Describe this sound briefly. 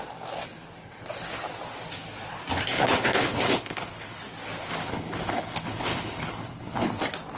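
Sticky, wet slime packed with colourful confetti-like slices being squeezed and poked by hand, giving many short sharp pops and clicks.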